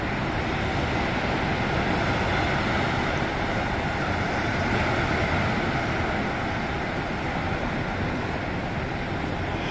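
Steady rush of wind on the microphone mixed with ocean surf breaking below, an even noise without distinct events.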